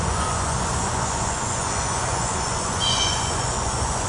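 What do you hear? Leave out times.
Downy woodpecker giving short, sharp pik calls, about a dozen spaced irregularly, over a steady high insect drone and a low rumble.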